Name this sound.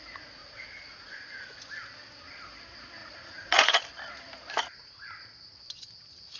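outdoor ambience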